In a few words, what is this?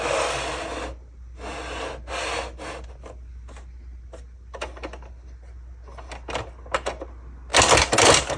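toy typewriter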